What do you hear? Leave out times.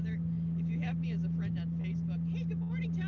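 A car's engine and road noise droning steadily inside the cabin while it drives, with a person talking over it.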